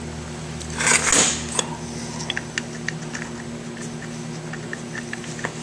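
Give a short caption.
Metal parts of a tractor carburetor being handled on a steel workbench.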